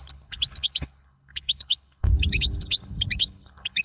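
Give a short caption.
European goldfinch twittering.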